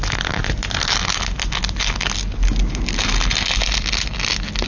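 A gold-coloured bead chain and its pirate medallion handled close to the microphone: the beads rattle and click against each other and the fingers in a dense, crackly run of small clicks.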